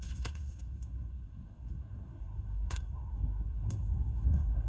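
A few faint, sharp clicks and crinkles as thin sheet foil and a plastic impressioning tool are handled in the fingers, spaced about a second apart.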